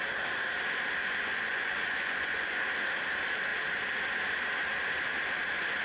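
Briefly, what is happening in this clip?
Steady rushing wind noise on a helmet-mounted action camera on a motorcycle at road speed, with a constant high hiss-like whistle over it.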